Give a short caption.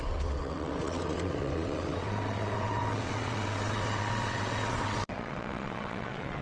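Crane truck's engine running.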